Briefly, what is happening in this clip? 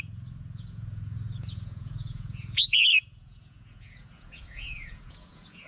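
Red-whiskered bulbul calling.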